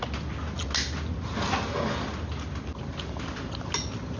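Eating sounds at a table: rice being mixed by hand on a plate, with chewing. There are two sharp clinks, one about a second in and one near the end; the second rings brightly as an aluminium cola can is tipped over a glass to pour.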